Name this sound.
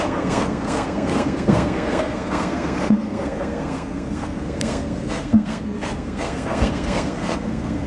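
foam rasping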